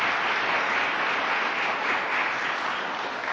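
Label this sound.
applause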